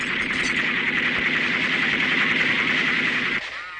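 A cowbell hanging from a cow's neck clanging rapidly and without a break. It cuts off suddenly near the end.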